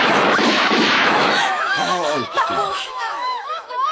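Gunshots fired at close range, a sudden loud burst that dies away over about a second and a half, followed by a crowd crying out and shouting.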